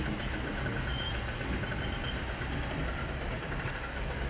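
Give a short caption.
Steady low drone of idling truck and dump-pit machinery, with the rush of wheat pouring from a grain trailer's opened hopper gate onto the pit grate.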